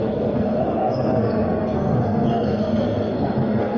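Indoor basketball game: a steady murmur fills the gym hall, with a few short high squeaks, typical of sneakers on the hardwood court, and a basketball bouncing.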